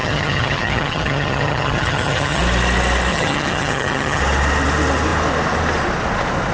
Berlin: Vermessungspunkt Maybachufer / Bürknerstraße - Klangvermessung Kreuzkölln ::: 06.12.2011 ::: 16:00
Berlin, Germany, 6 December 2011, 16:00